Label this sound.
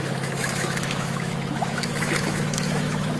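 engine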